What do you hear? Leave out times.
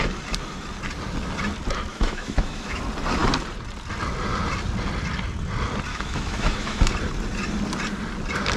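Mountain bike riding fast down a dirt trail: a steady rush of tyres rolling and scrubbing on packed dirt through berms and over bumps, broken by frequent sharp knocks and rattles from the bike as it hits the rough ground.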